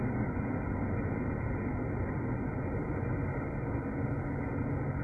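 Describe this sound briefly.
Steady rushing, rumbling noise, even throughout, heard through a video call's narrow-band audio.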